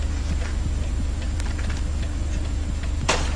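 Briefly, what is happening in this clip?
Soft rustles and light clicks of hands handling small objects at a table.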